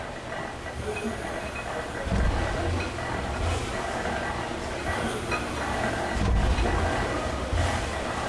Sound effects > Other mechanisms, engines, machines
The sounds of a working steam-powered Victorian beam engine, recorded during one of its open-to-the-public steaming days. Rhythmic thumping and pumping, whirring and hissing. Background chatter from visitors also audible. Recorded with a hand-held Zoom H5, using its standard X/Y microphone capsule.